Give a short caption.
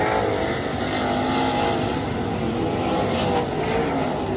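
A field of winged 360 sprint cars running laps on a dirt oval, their V8 engines rising and falling in pitch as they go through the turns.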